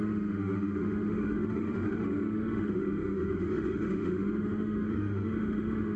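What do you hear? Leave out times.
Brushless motors and propellers of a 6S FPV quadcopter, recorded by its onboard camera in flight.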